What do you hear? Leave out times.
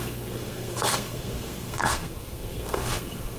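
Kitchen knife dicing a red bell pepper on a cutting board.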